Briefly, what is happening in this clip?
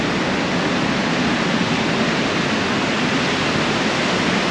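A steady, even rushing noise with no distinct events, loud throughout.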